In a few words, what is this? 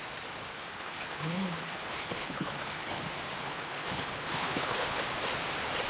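insects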